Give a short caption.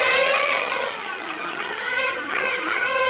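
1/8-scale radio-controlled on-road racing car's small nitro engine buzzing at high revs, its pitch swooping up and down as it accelerates and brakes through the corners.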